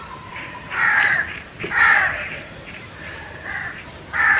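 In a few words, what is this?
crow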